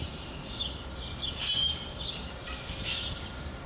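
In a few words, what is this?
songbird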